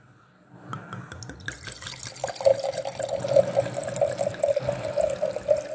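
White wine poured from a bottle into a wine glass: splashing from about half a second in, then a fast, steady gurgle from the bottle neck as the glass fills.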